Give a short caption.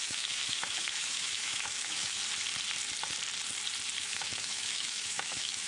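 Butter sizzling and spattering in a hot skillet as a steak is basted with a spoon, loud and steady.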